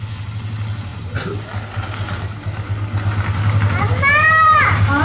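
Motorcycle engine running at low revs as the bike rides in, growing steadily louder. About four seconds in, a loud drawn-out call from a voice, followed by more voice.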